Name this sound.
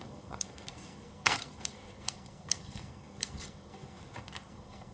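laptop parts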